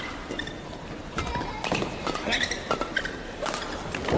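Badminton rally: rackets striking the shuttlecock in a quick exchange, several sharp hits spaced about half a second to a second apart, along with players' footsteps and shoe squeaks on the court. Crowd noise starts to swell right at the end.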